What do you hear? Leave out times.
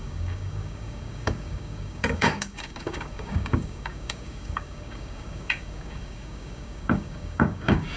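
Kitchen knife cutting small sausages on a wooden cutting board: irregular sharp knocks as the blade strikes the board, about twenty spread unevenly through the stretch.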